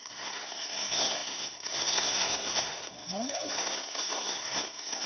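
Thin plastic bag crinkling and rustling as it is pulled and worked off a statue piece by hand.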